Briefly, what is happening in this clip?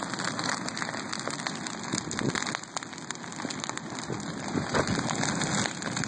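Large bonfire of split logs and branches burning hard, crackling steadily with scattered sharp pops.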